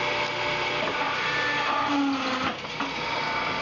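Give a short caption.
Challenge EH3A three-head paper drill running, its motor giving a steady whirring hum with high, even tones.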